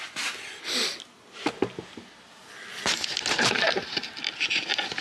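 Rustling and clicking handling noise from someone walking with a handheld camera: a few brief rustles, then a denser stretch of rustling and sharp clicks in the second half.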